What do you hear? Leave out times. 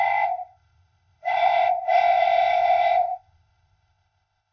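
Train whistle blowing.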